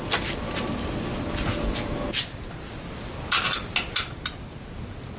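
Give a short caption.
Small metal parts of a bicycle's rear axle and hub clinking and rattling in clusters as they are handled while the rear wheel is taken out, with quieter gaps between.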